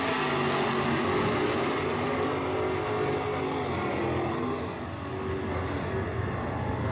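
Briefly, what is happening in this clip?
Two drag racing cars, a supercharged 1938 coupe and a Camaro, running loud at the starting line.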